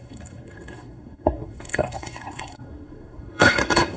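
Hot water poured from a small saucepan into a mug with a tea bag, with the pan and mug clinking twice about one and a half seconds in, and a loud clunk near the end.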